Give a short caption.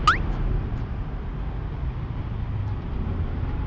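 Street ambience with a steady low rumble of road traffic.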